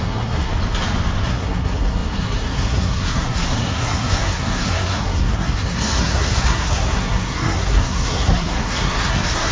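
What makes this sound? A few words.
backup alarm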